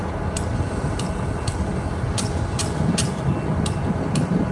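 Low, steady rumble of distant vehicles that swells slightly about three seconds in, with a sharp tick repeating about twice a second.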